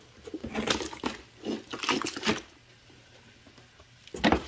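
Hey Dude canvas shoe being pushed down into a bucket of OxiClean solution: wet squishing and sloshing in a few short, irregular spells, a pause, then more near the end.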